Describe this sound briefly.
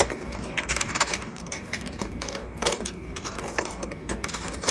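Foil blister-pack pill cards being handled and shuffled in a medication dispensing cabinet drawer: irregular crinkles and sharp clicks, with a few louder clicks.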